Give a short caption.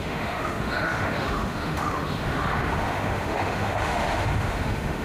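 Small birds chirping in short, repeated calls over steady background noise, with faint voices.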